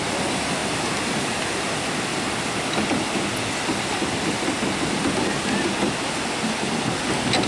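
Surf breaking and washing up the beach, a steady rushing noise.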